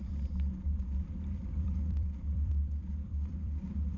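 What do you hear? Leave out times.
Steady low rumble of a vehicle travelling along a paved path, wind buffeting the camera's microphone, with a constant low hum underneath and a few faint clicks and knocks from the ride.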